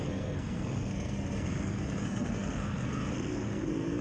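Enduro dirt bike engines running at low speed, the rider's own bike close by and other bikes around it. The pitch rises and falls briefly toward the end.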